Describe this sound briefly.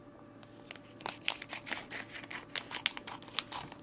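Plastic vacuum-pack bags crinkling and rustling as they are handled.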